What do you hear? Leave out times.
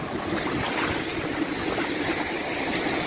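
Sea surf washing up the sand, with wind rumbling on the microphone and a steady low hum beneath.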